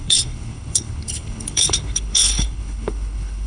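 Glasses and crockery clinking in a few separate light clinks, the loudest about one and a half seconds in, as dishes are handled on a serving tray.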